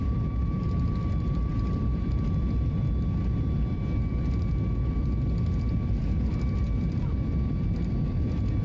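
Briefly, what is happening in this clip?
Airliner cabin noise: a loud, steady rumble of engines and airflow with a thin, steady high whine over it.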